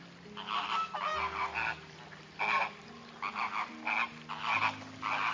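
A series of about ten short, harsh animal calls in quick succession, over soft held low tones that change pitch.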